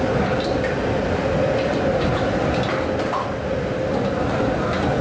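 Noodles stir-fried in a carbon-steel wok over a gas wok burner: the burner runs with a steady loud rush while the wok is tossed and a metal ladle clinks and scrapes against the pan.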